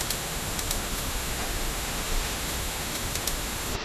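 A few scattered computer mouse clicks over steady low background noise.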